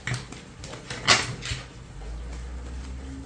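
A deck of oracle cards being shuffled and handled: a few short card slaps and a brief riffle in the first two seconds, then only a faint low hum.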